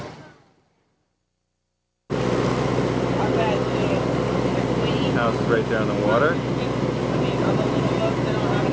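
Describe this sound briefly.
A boat's engine running steadily with a low hum, heard from on board.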